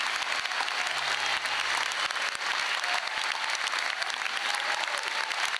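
Large audience applauding steadily, a dense sound of many hands clapping.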